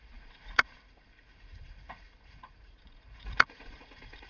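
Two sharp, loud cracks close by, nearly three seconds apart, over faint rustling.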